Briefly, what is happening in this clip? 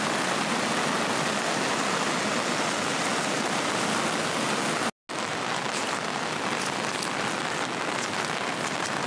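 Heavy rain mixed with the steady rush of a flooded river.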